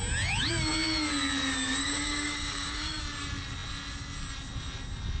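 The twin electric motors and propellers of an RC Grumman HU-16 Albatross flying boat throttle up sharply about half a second in, then hold a steady whine as the model taxis across snow, the pitch easing slightly.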